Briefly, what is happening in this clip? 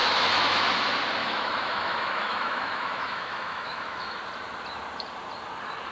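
A vehicle passing by.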